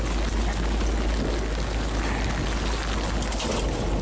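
Steady rushing noise of wind and rain aboard a fishing boat in stormy seas, with a constant low rumble of wind buffeting the microphone.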